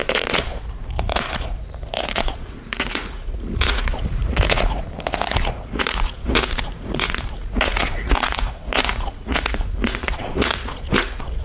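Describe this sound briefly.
Close-miked chewing of a mouthful of raw basmati rice.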